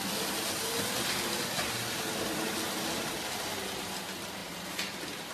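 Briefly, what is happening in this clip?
Lionel O gauge toy trains running on three-rail track.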